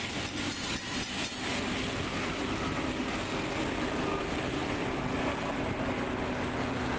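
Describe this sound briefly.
Freight train cars rolling past, the wheels clacking steadily over the rails.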